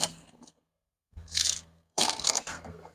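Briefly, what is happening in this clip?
A wok of broth simmering on the stove, giving a bubbling hiss that comes and goes in short bursts about half a dozen times.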